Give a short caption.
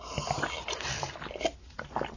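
Young children gulping and swallowing drinks from plastic cups, an irregular string of wet gulps and clicks.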